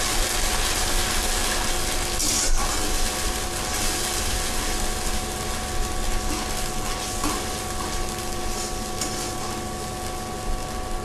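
Onions and ginger-garlic paste sizzling in hot oil in a metal kadai, stirred with a metal ladle, with a louder burst of sizzling about two and a half seconds in.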